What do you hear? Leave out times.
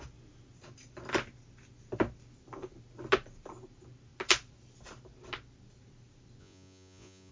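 Wooden jigsaw puzzle pieces knocking and clicking against each other and the tabletop as they are picked up, set down and fitted together, in sharp, irregular knocks over a steady low hum.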